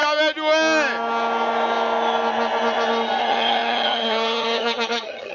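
A horn blown on one steady pitch for about four seconds over the noise of a rally crowd.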